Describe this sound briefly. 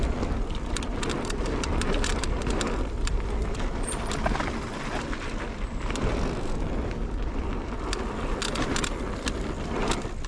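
Mountain bike riding fast down a dirt forest singletrack: a steady rush of tyre and trail noise with frequent rattles and clicks from the bike as it runs over bumps.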